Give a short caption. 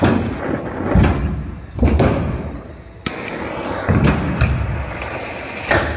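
Body-shop tool work on a truck roof in a string of short pieces.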